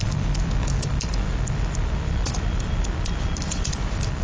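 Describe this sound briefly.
Typing on a computer keyboard.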